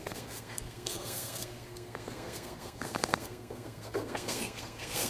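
Fingertips rubbing and pressing sanding dust into brad-nail holes on a veneered wood panel: a soft, scratchy rubbing with a few light clicks about three seconds in, briefly louder about five seconds in.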